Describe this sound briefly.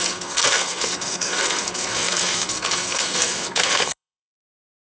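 Aerosol can of Krylon clear varnish hissing as it sprays in repeated bursts with short pauses between them.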